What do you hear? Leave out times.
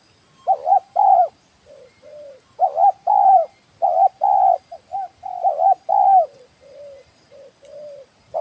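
Spotted dove cooing over and over in phrases of several throaty coos, with softer, shorter coos in the gaps between phrases.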